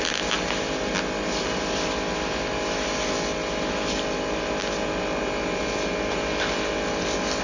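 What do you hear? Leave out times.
A steady machine hum made of several held tones that never change.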